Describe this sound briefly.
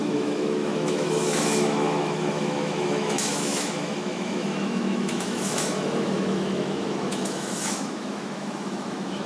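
Arc welding at a metal stand.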